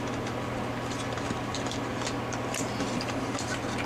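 A few light, irregular clicks of the plastic gears of a 3D-printed silk PLA Gear Ball being turned by hand, the gears sprayed with silicone lubricant.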